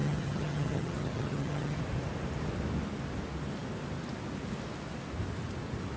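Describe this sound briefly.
Steady rain storm with thunder.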